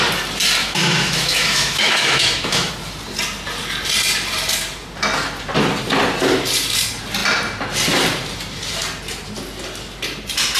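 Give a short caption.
Bamboo canes of a hanging rope-strung screen clacking and rattling against each other as they are handled and adjusted, in irregular knocks.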